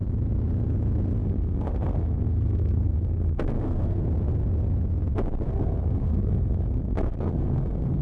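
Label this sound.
rumble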